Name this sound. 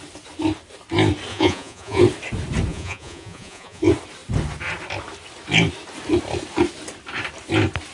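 pig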